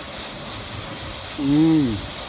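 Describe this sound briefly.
Steady rushing hiss of tropical-storm wind and rain, flickering slightly with the gusts.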